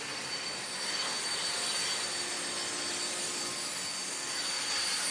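CNC plasma cutter cutting steel plate: a loud, steady hissing roar with a high, steady whine over it.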